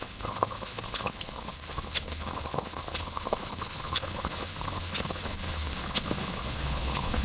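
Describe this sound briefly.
Fire Dragon solid fuel cell burning in a Swiss Army stove under a cup of water: a faint flame rumble and hiss with small scattered ticks and pops.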